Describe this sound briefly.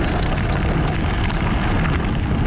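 Enduro mountain bike rolling fast down a loose gravel and stone track: a steady crunch of tyres over stones with many small rattles and knocks from the bike.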